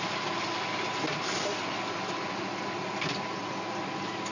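Pan of simmered vegetables and chicken on a portable cooktop giving a steady hiss with a faint steady tone, while mirin is poured in from a plastic bottle. Sharp knocks from the bottle being handled: one just over a second in, a softer one past halfway, and the sharpest at the very end.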